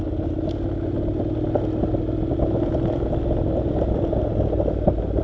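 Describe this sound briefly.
Honda NC700 motorcycle's 670 cc parallel-twin engine running at low revs while riding a dirt road.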